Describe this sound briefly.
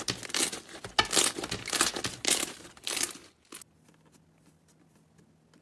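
Slime being pressed, squeezed and stretched by hands, giving dense rapid crackling and popping clicks.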